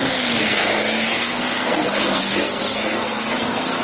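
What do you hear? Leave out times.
Diesel drag-racing pickup held at steady revs on the starting line.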